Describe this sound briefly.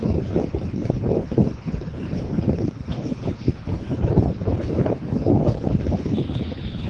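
Union Pacific mixed freight train rolling through a grade crossing: a continuous rumble and clatter of passing cars. Gusts of wind buffet the microphone in irregular surges.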